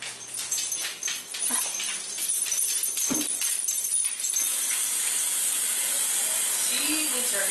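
Light metallic clinking and jingling, then a kitchen tap turns on about five seconds in and runs steadily, filling a dog's water bowl at the sink.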